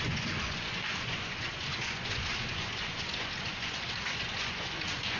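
Hail and rain falling, a steady patter on the ground broken by many sharp ticks of hailstones striking, over a low rumble.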